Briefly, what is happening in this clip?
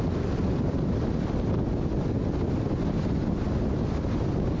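Steady road and wind noise from a car driving at highway speed: an even, unbroken low noise with no distinct events.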